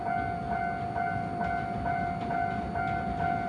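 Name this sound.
level crossing bell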